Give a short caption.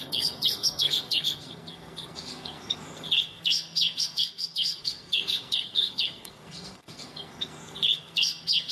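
Bar-winged prinia (ciblek) singing.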